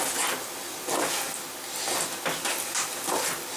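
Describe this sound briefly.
Kitchen knife slicing raw chicken breast on a cutting board.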